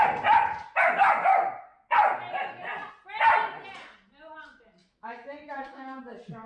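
Two pit bulls play-fighting, giving loud, rough growls and barks in bursts about once a second, then softer pitched vocal sounds in the second half.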